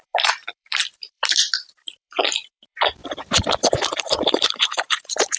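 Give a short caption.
A person chewing a mouthful of an Indian chicken curry meal close to the microphone, with irregular wet mouth clicks and smacks.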